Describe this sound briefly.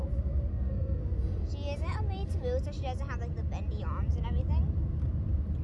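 Steady low rumble of road and engine noise inside a moving car's cabin, with a person talking over it.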